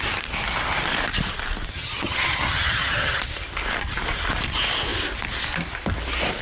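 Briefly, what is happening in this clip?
Ice hockey skates scraping and carving on the ice, with sharp clacks of sticks and puck scattered through.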